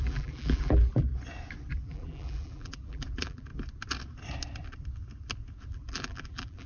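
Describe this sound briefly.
Ratchet wrench with a 3/8 socket clicking in quick, even strokes as a nut is undone. Scattered metallic clinks and scrapes follow as tools and hardware are handled.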